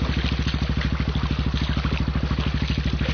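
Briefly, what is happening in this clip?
ATV engine running under throttle.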